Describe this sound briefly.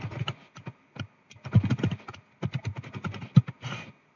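Computer keyboard being typed on in short runs of key clicks with pauses between them.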